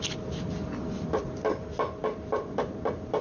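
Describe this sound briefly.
Claw hammer striking a wooden block to seat it in its notch in a pressure-treated lumber frame.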